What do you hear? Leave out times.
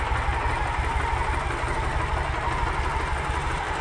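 A 2006 Victory Touring Cruiser's stock Freedom V-twin engine idling steadily, with a low, even pulse and no revving.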